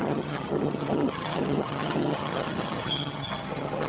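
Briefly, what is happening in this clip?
Motorcycle running while riding along a dirt track.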